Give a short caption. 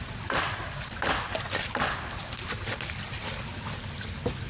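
Firewood being chopped.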